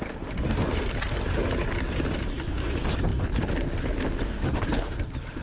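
Wind buffeting the chest-mounted microphone as an e-mountain bike rides fast down a dirt forest trail, over tyre noise on the dirt and a steady run of small clicks and knocks from the bike rattling over the rough ground.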